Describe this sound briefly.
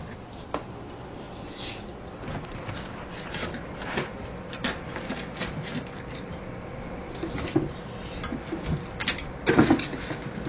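Ferrets at play.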